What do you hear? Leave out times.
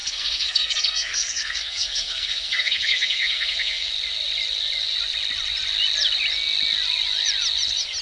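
Dawn birdsong of a wet marsh meadow, many songbirds singing at once.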